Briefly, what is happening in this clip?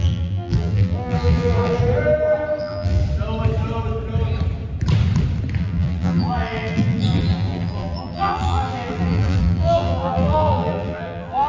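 Several players' voices talking and calling out in an echoing gymnasium, with a volleyball bouncing off the hardwood floor now and then.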